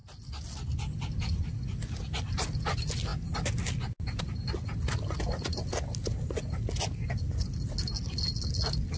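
Miniature poodle panting as it trots, its claws and a person's shoes ticking irregularly on the asphalt, over a steady low rumble.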